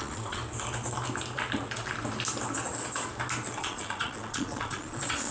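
Dog eating dry kibble mixed with tuna from a bowl: irregular crunching and clicking as it chews the pieces.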